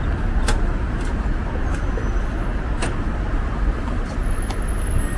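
City street ambience: a steady low rumble of traffic and wind, with a few faint, irregular clicks scattered through it.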